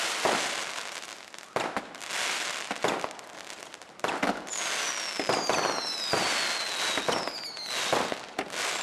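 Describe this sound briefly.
Fireworks display: a dense run of bangs and crackling bursts.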